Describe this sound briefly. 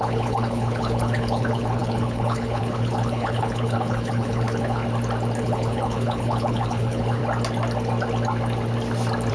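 Water trickling steadily in a reef pond and its algae scrubber, over a steady low hum. Small drips and splashes come as wet algae is pulled off the scrubber by hand and squeezed.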